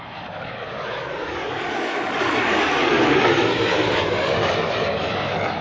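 Jet aircraft flying past: the engine noise swells to its loudest about two and a half to three and a half seconds in, with a sweeping phasing sound as it passes, then fades away.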